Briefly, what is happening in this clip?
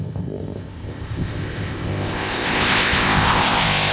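C-130J Super Hercules's four turboprop engines at close range during landing: a high turbine whine over engine noise that builds into a loud rushing roar as the aircraft rolls along the wet highway.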